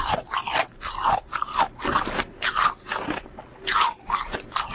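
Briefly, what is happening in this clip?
Close-miked biting and chewing of flaky, refrozen freezer frost chunks: many rapid crunches.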